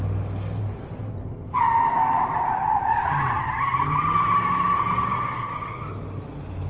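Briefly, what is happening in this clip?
Vehicle sound.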